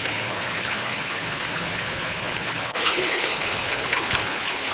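A steady outdoor hiss that cuts out briefly about three seconds in, followed by a few faint clicks.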